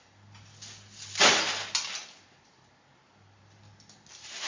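Two short rustling, scraping noises as an artificial Christmas tree is handled and worked into its stand: a louder one about a second in, a weaker one near the end.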